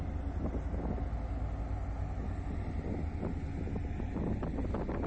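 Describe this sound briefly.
Wind buffeting the microphone in uneven gusts over the steady low rumble of a car ferry underway.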